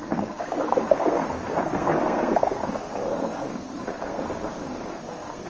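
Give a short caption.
Splashing in shallow creek water as a hooked salmon thrashes and a wading angler moves around it, over the steady rush of the stream.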